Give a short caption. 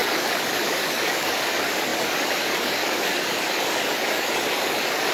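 Shallow, rocky river rushing over boulders and small rapids: a steady, even rush of running water.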